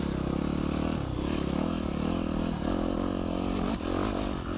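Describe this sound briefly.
Yamaha YZ250F four-stroke single-cylinder dirt bike engine running under way.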